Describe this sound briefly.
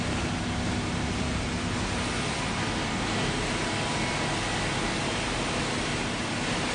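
Weber KLE 2000 wide belt sanding machine running, a steady machine noise with a constant low hum.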